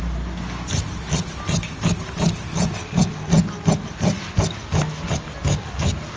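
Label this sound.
scissors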